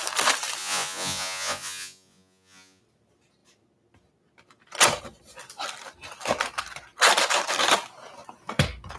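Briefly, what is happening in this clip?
A sealed baseball-card box being torn open.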